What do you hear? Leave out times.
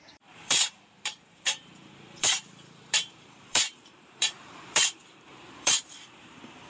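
Hammer blows on the steel of a plough disc on an anvil as it is forged into a shovel.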